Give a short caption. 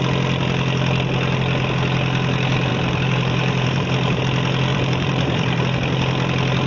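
Fishing boat's engine running steadily, a constant low drone that does not change in pitch or level.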